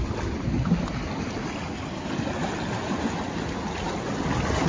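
Steady rush of seawater with a low rumble on the microphone.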